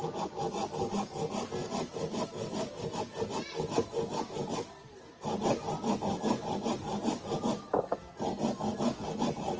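Rhythmic back-and-forth rasping strokes on wood, several a second, like hand work on a wooden boat hull; the strokes stop briefly about halfway through and again a few seconds later.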